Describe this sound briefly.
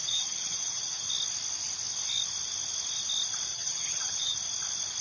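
Crickets chirping.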